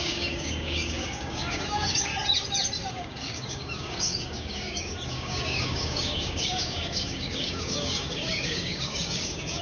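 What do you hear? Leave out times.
A brood of Alexandrine parakeet chicks calling and chirping continuously, many voices overlapping: begging calls at hand-feeding time.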